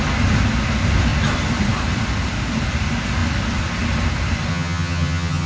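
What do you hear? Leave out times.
City bus driving, heard from inside near the front: a steady engine hum with road and tyre noise, the engine note shifting as it changes speed.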